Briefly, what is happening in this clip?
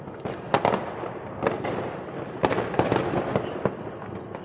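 New Year's Eve fireworks over a city: a continuous barrage of rocket and firecracker bangs and crackling from many directions.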